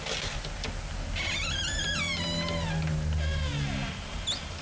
Wooden door gets opened